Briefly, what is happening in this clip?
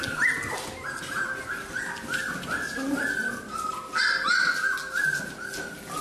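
Golden retriever puppies whining and yipping.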